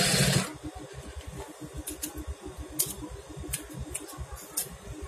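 Industrial lockstitch sewing machine stitching a trouser hem in a short run of about a second, then stopping. A low steady background follows, with a few short sharp clicks.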